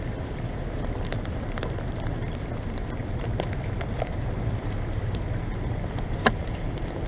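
Steady low hum and hiss from a 2001 Comfort Range 2-ton heat pump outdoor unit standing with its fan stopped and its coils steaming, which the owner thinks has just come out of defrost. Scattered faint drip-like ticks, and one sharper click about six and a half seconds in.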